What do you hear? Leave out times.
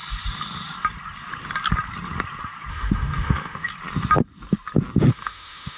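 A scuba diver breathing through an open-circuit regulator underwater.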